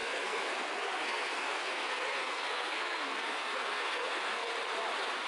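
Steady rushing and splashing of falling water from a pool's spray fountains and water slides.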